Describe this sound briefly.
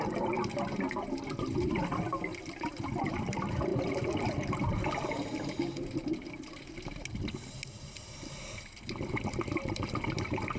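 Scuba diver breathing through a regulator underwater.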